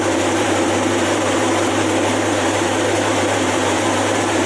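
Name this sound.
washing machine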